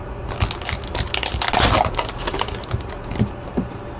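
Trading cards and an opened pack wrapper being handled by hand: a run of crinkling and small card clicks, loudest just under two seconds in.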